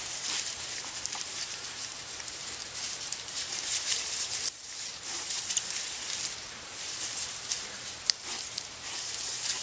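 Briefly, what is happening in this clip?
Wild hog rooting through dry grass, a faint, uneven rustling and crackling of stalks as it feeds.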